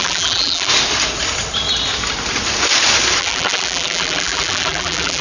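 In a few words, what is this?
leafy branches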